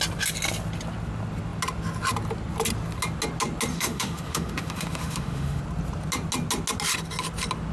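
Screwdriver turning the cable-clamp screws on a steel electrical junction box: light metallic clicks and scrapes of the tip and the box, irregular and coming in quick runs, over a low steady hum.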